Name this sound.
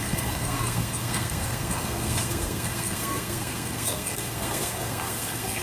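horse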